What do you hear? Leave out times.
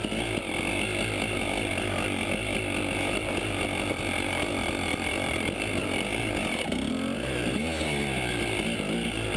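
A 2009 KTM 300 EXC Sixdays two-stroke single-cylinder enduro engine being ridden hard, its revs rising and falling again and again as the throttle is worked.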